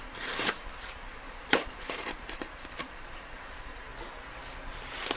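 Small objects being handled and set down on a desk: a few light knocks and clicks with some rustling in between.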